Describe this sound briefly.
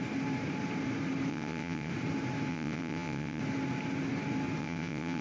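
Steady cabin noise inside a Boeing 787-8 on final approach: the rush of airflow and its Rolls-Royce Trent 1000 engines running, with a steady low hum and a fainter higher tone.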